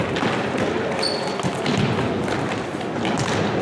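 Futsal ball being dribbled and kicked on a hardwood gym floor: a run of short knocks and footfalls over the general hubbub of a large gym, with a short high squeak about a second in.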